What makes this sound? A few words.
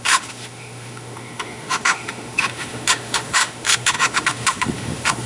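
file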